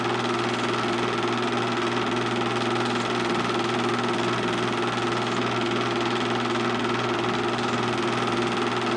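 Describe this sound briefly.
Steady whirring hum of a film projector motor running, unchanging throughout, with a few constant tones over a bed of hiss.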